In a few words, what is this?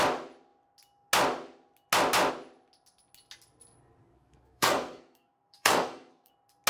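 pistol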